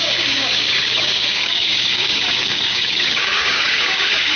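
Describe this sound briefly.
Beef pancakes deep-frying in a large pot of hot oil: a loud, steady sizzle, with faint voices underneath.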